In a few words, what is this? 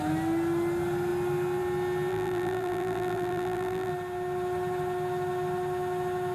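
vacuum cleaner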